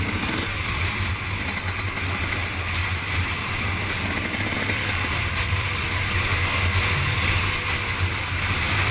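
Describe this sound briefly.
Dirt bike engine running under way on a trail ride, steady for most of the time.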